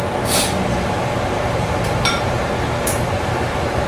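Food being laid by hand into a ceramic casserole dish over a steady low hum, with a few soft brushing sounds and one light clink of dishware about two seconds in.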